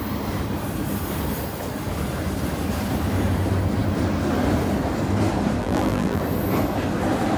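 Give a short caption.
Double-stack intermodal freight cars of a CN train rolling past on curved track: a steady rumble of wheels on rail.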